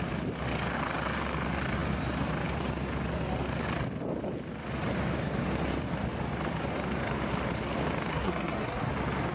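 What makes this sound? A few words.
jet airliner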